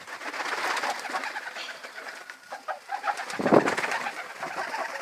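Domestic pigeons cooing, with a louder burst of noise about three and a half seconds in.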